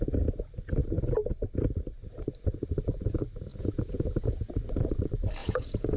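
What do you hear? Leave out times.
Muffled, irregular rumbling and sloshing of water around the camera underwater as the diver swims, with many small knocks and swishes.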